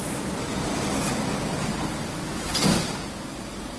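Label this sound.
train door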